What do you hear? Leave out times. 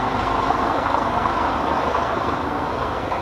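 Class 207 'Thumper' diesel-electric multiple unit 1317 passing.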